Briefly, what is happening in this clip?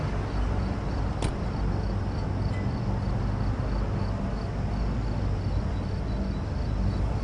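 Night ambience: crickets chirping in a steady, even pulse over a low, steady rumble of distant traffic.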